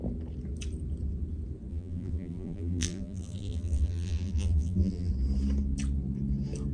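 Close-up eating sounds of a roast chicken drumstick with crispy skin being bitten and chewed: wet chewing with several sharp crunchy clicks, over a low steady hum.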